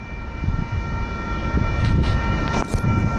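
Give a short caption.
Stopped intermodal stack freight train.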